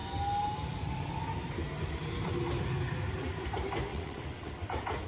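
Hiroshima Electric Railway Green Mover APEX low-floor tram passing close by: its wheels rumble on the rails, with a faint rising motor whine that fades about half a second in. Several sharp clacks follow, the loudest near the end, with wind buffeting the microphone.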